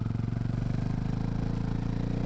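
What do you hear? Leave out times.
KTM 450 single-cylinder four-stroke engine close to the exhaust, ticking over with an even, pulsing beat.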